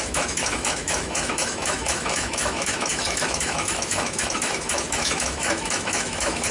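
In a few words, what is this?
clock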